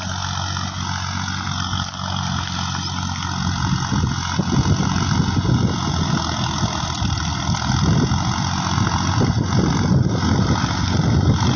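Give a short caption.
Solis 4415 tractor's diesel engine running steadily under load as it pulls a tillage implement through the soil.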